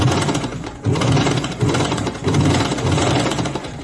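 Sagar sewing machine running fast, its needle mechanism clattering as it stitches a seam through fabric, in a few surges that fade out near the end.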